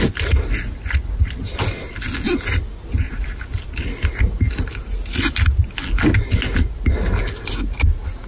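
Foam-bead slime being kneaded and pressed by fingers in a glass bowl: faint, irregular sticky clicks and crackles.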